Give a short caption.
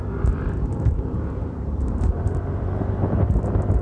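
Wind buffeting the microphone while riding a Yamaha FreeGo 125 scooter, its single-cylinder engine running under acceleration beneath the wind noise.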